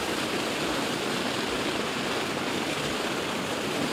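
Water gushing from a well's blow-off pipe and splashing into a concrete channel, a loud steady rush: the well pumping to waste at startup to flush out fine material before the water goes into the distribution system.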